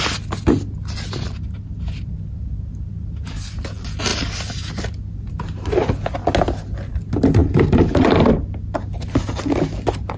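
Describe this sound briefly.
Handling noise of books, paper sheets and a leather folder on a desk.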